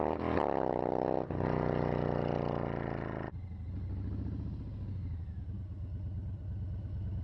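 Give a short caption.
Harley-Davidson Low Rider S's Stage 1 117 V-twin through a Two Brothers Racing 2-into-1 exhaust, revving hard and repeatedly, pitch climbing and dropping as the bike pulls away through the gears.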